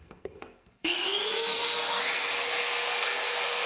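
Bosch sliding mitre saw and its attached dust extractor starting up about a second in and running steadily at speed, a higher whine rising in a second later; no cut is heard.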